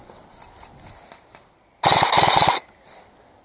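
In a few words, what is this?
airsoft gun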